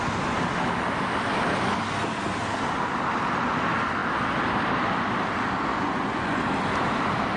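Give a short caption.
Loud, steady road traffic noise.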